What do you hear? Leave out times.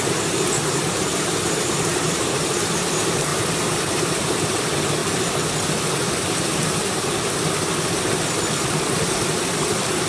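Steady rush of a small stream cascading over rocks.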